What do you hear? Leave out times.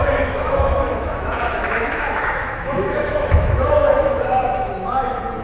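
Voices calling out across a sports hall during a break in play at a basketball game, with a few dull thuds of a basketball bouncing on the hardwood court.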